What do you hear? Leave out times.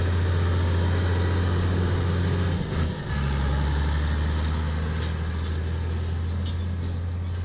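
Case IH 1455 XL tractor's turbocharged 6.6 L six-cylinder diesel working steadily under load while pulling a 28-disc Baldan offset disc harrow, with a strong low drone.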